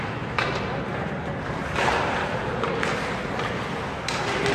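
Ice hockey play: sharp clacks of sticks and puck several times, and a longer hiss of skate blades scraping the ice, over the rink's background noise.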